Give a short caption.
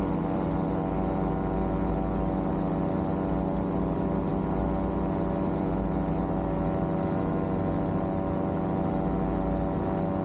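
Tandem paramotor's engine and caged propeller running steadily in cruising flight, an even drone with many evenly spaced overtones.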